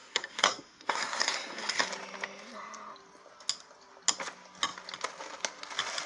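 Eating sounds: a metal spoon clinking against a bowl a few times, with chewing in between.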